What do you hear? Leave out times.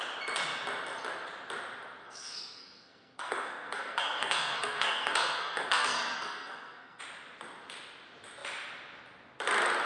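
Table tennis rallies: the celluloid-type ball clicking off the rackets and the table in quick back-and-forth succession. Five rallies come one after another, each a run of rapid clicks separated by brief pauses.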